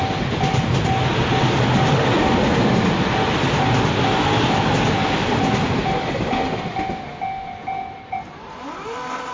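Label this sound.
railway crossing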